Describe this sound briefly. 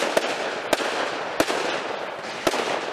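Fireworks display: aerial shells bursting in a run of sharp bangs at irregular intervals, sometimes several in quick succession. Between the bangs a steady crackle from the crackling-star effects fills the air.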